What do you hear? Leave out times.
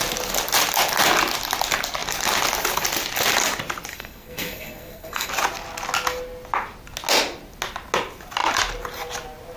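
Clear plastic packaging bag crinkling and crackling in irregular bursts as hands handle it, open it and slide a metal drive caddy out.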